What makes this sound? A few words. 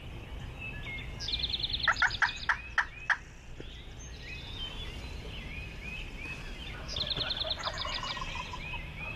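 wild turkey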